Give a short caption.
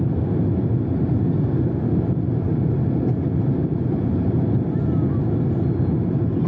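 Steady cabin noise of a Boeing 767-200 descending on approach with its flaps extended: an even drone of engines and airflow rushing past the fuselage, heard from inside the cabin.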